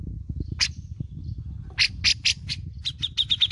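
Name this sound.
bulbul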